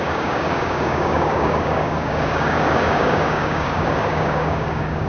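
Small waves breaking and washing up a sandy beach. The surf swells to its loudest about halfway through and then eases, over a faint, steady low hum.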